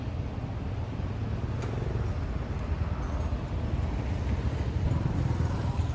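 A steady low rumble throughout, with one short, arching call from a macaque about five and a half seconds in, its pitch rising then falling.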